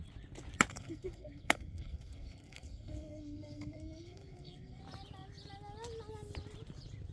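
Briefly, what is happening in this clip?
Rough stones knocking against one another as they are lifted and set into a dry-stone wall.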